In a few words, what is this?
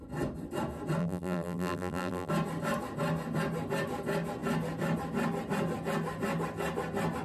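handsaw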